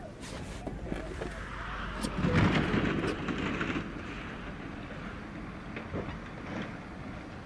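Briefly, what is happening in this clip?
Tractor-trailer skidding out of control on an icy highway.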